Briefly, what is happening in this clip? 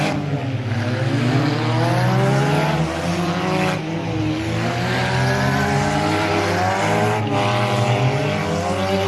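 Engines of several demolition derby cars revving at once, their pitches rising and falling constantly and overlapping as the cars drive around the dirt arena.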